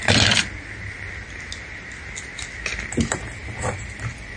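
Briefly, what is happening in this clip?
Small clicks and taps as a hand tool turns out the two turn-signal screws and hands handle the plastic housing of a VW Rabbit side mirror.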